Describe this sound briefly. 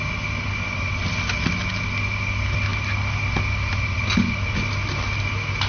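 Packaging being handled while a servo motor is unboxed: scattered crackles, rustles and knocks over a steady background hum.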